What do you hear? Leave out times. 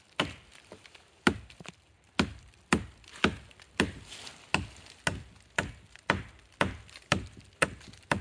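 Small SOG hatchet chopping into a thick poison ivy vine on a tree trunk.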